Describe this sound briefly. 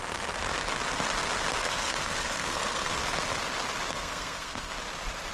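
Downpour of rain on the hammock tarp overhead.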